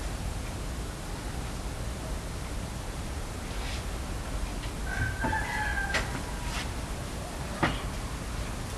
Shueilin Township, Yunlin - Early in the morning
On the second floor, Early in the morning, Chicken sounds, Zoom H6 M/S
雲林縣(Yunlin County), 中華民國, February 2014